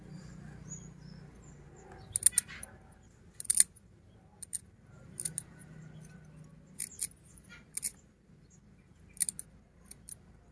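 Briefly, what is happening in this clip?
Irregular light metallic clicks and ticks of bonsai training wire and a small metal tool being worked loose by hand from a tree trunk, over a steady low hum.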